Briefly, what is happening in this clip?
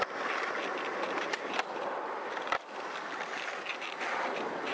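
Skateboard wheels rolling on smooth concrete, a loud, close, steady rumble with a few light knocks.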